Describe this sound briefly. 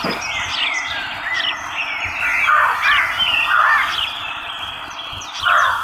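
Morning bird chorus: many birds chirping, trilling and calling over one another without pause, with a few louder calls standing out now and then.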